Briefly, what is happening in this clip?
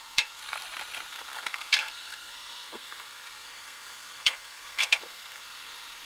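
Scattered short scrapes and clicks, about ten of them, of 80-grit anti-slip traction tape being pressed and rolled down onto checker-plate steel, over a steady thin hiss.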